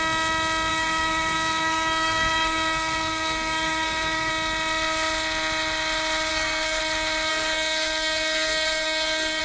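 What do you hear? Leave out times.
Electric motor and propeller of a Spyhawk RC plane whining at a steady pitch in flight, picked up by the onboard keychain camera's microphone along with rushing air noise.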